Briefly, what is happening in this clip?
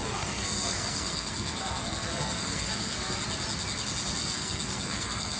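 Insects calling from the woodland.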